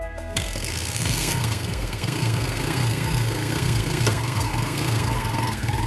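Motorcycle engine starting about half a second in, then running steadily close by.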